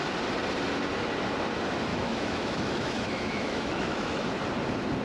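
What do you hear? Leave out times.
Ocean surf washing steadily onto a sandy beach, with wind, and a few faint high chirps.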